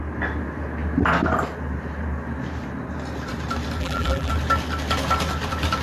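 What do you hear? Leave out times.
Wire hand whisk beating a thin milk-and-yogurt mixture in a glass bowl, its wires clinking against the glass.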